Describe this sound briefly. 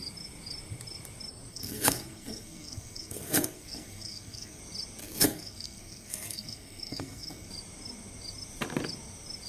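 Crickets chirping steadily in fast pulses, with about a dozen sharp knocks of a knife on a wooden chopping board spaced irregularly through it.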